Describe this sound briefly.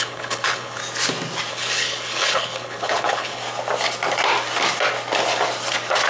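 A sheet of paper being handled and folded by hand: rustling.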